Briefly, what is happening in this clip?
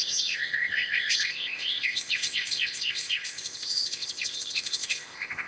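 Small songbirds chirping and singing in fast high trills, several voices overlapping with only brief pauses.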